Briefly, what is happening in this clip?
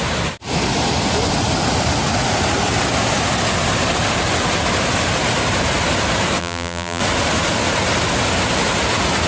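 Waterfall in full rainy-season flow, a steady rush of water over rock ledges.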